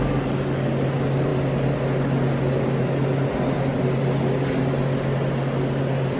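Air-conditioning unit running: a steady low hum over an even rush of air.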